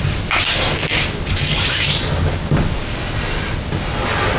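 Fingers rubbing along the diagonal fold of a square sheet of origami paper to crease it sharply, in several short scraping strokes, then the paper rustling and crackling as it is opened out.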